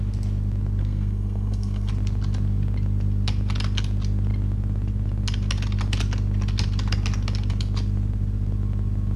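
Typing on a computer keyboard in a few short runs of keystrokes, the longest from about five and a half to seven and a half seconds in, over a steady low electrical hum.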